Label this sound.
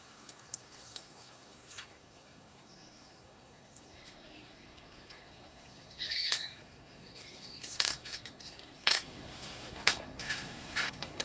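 angle grinder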